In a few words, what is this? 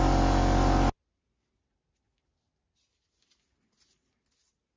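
bench grinder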